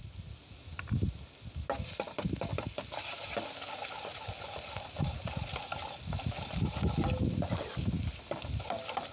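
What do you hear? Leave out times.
Minced garlic sizzling as it fries in hot oil in an aluminium pot.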